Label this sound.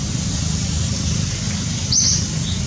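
bird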